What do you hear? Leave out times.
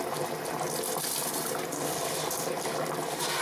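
Spiced mutton gravy bubbling at a boil in an open aluminium pressure cooker.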